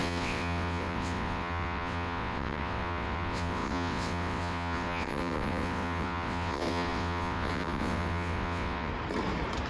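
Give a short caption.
Tennis rally.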